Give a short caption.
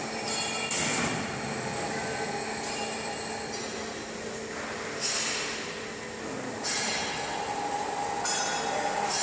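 Hydraulic scissor lift operating: a steady whine from its power unit.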